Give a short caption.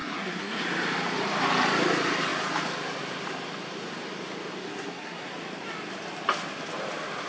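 A road vehicle passing by.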